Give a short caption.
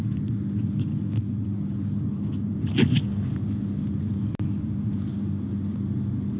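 A steady low hum with a few brief rustles and clicks scattered through it.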